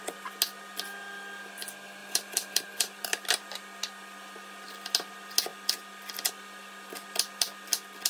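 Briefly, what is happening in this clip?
Kitchen knife chopping red bell peppers on a wooden cutting board.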